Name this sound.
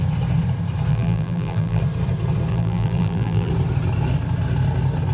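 truck engine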